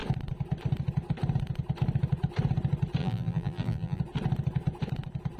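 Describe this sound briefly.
Two-stroke Yamaha motorcycle engine being turned over with its spark plug out for a spark test.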